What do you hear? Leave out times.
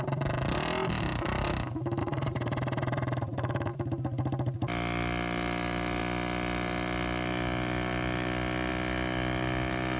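Suzuki Raider 150 Fi's single-cylinder four-stroke engine through an open-pipe exhaust with a Vmax elbow, ridden at speed through the gears. For most of the time the note breaks up in many short drops.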